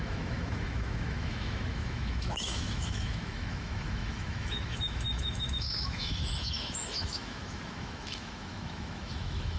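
A golf driver striking a ball off the tee: one sharp crack about two seconds in.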